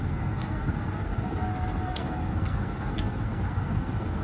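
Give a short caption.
Eating sounds: about half a dozen short sharp clicks of mouth smacks while chewing food eaten by hand, over a steady low background rumble.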